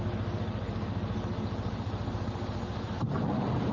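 A tour boat's engine running steadily as the boat comes in to the pier. About three seconds in there is a sharp click, and the engine then gets louder and rougher.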